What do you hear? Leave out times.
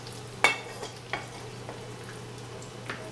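Oil-fried chicken leg pieces sizzling in a hot frying pan as they are lifted out with a spatula, over a steady low hum.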